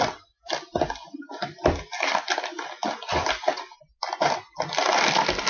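Small Lego set's packaging being handled and opened: irregular crackling and rustling, with a longer continuous rustle about four and a half seconds in.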